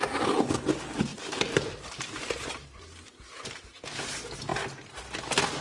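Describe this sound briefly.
Cardboard shipping box being opened by hand: packing tape cut and torn, flaps pulled open, and paper and plastic wrapping crinkling, in irregular tearing, scraping and rustling noises with a few sharp clicks.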